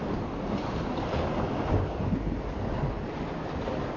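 Ocean surf washing against rocks with wind buffeting the microphone, and a couple of brief louder bumps near the middle.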